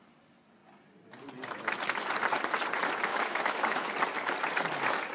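A church congregation bursts into applause about a second in; the clapping builds quickly and then holds loud and steady.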